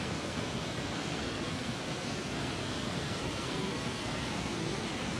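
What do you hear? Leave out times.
Creek water rushing steadily over rocks, a constant even roar of flowing water with no let-up.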